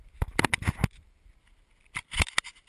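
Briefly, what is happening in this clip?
Handling noise from an action camera worn while climbing a tree: irregular knocks, clicks and scrapes as the camera and body bump and rub against the bark.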